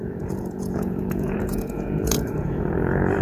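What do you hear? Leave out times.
A few faint clicks and light scrapes of a small metal toothed washer being handled and slipped onto a brass screw, over a steady low background rumble.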